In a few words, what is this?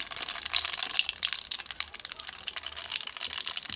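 sizzling oil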